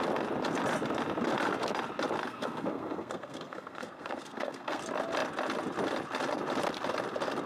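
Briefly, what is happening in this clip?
Summer toboggan sled running down a stainless-steel trough track: a steady rumble and rattle of its wheels on the metal, thick with small clicks.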